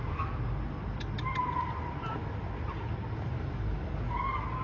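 Convoy of pickup trucks and SUVs driving past: a steady rumble of engines and tyres, with a few short high squeals and a quick run of clicks about a second in.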